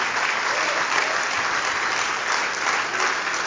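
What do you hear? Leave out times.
A congregation applauding, with steady, dense clapping.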